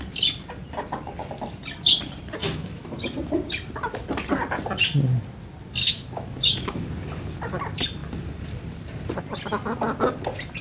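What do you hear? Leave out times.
Chickens clucking softly while feeding, with frequent short, sharp taps of beaks pecking food off a concrete floor.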